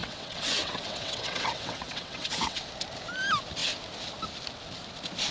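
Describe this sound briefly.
Dogs scuffling in snow.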